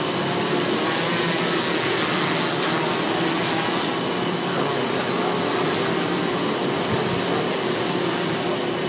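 Hexacopter's six electric motors and propellers buzzing steadily as it hovers and drifts overhead, an even hum with no change in level.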